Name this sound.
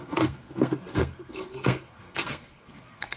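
water tap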